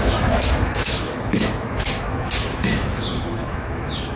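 A quick run of light clicks and taps, about two a second for some three seconds, from kitchen utensils and dishes being handled, then quiet.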